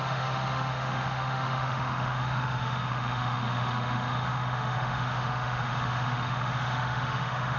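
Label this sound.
forage harvester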